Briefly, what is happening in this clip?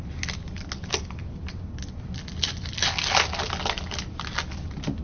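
Foil wrapper of a trading-card pack crinkling and tearing as it is ripped open by hand.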